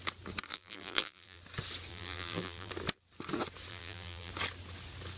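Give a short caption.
Cardboard door of a chocolate advent calendar being pushed in and torn open by fingers: irregular crackling and scraping of card with a few sharp clicks.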